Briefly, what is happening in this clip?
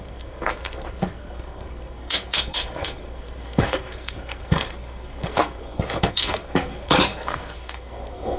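Crackling and popping from a burning paper instant-noodle cup filled with molten aluminium as the noodles cook and the flames die down.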